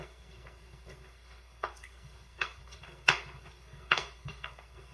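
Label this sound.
bolts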